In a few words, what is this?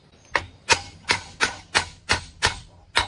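hammer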